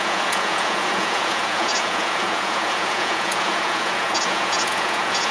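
Steady road and engine noise inside a car at highway speed, with a few short, faint high beeps at uneven intervals from an Escort Max 360 radar detector alerting to Ka-band radar.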